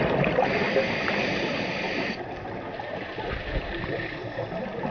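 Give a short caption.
Scuba diver breathing underwater through a regulator.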